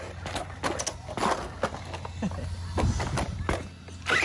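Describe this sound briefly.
Traxxas Revo 2.0 RC monster truck running on pavement, with several sharp knocks and clatter from the truck.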